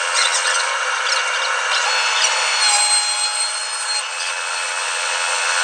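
Thickness planer running and cutting maple boards held in a tapering jig, a steady high-pitched rushing noise sped up by the time lapse. Some high whining tones join in the middle.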